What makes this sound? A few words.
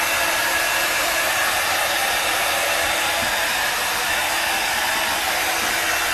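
hair dryer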